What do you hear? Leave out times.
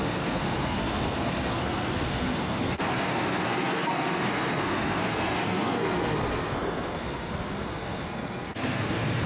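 Waterfall and rocky mountain stream rushing steadily, as one even roar of falling water.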